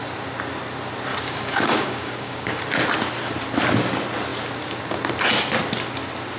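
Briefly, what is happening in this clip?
Handling noises from opening a parcel: a few clicks and knocks as tools are set down.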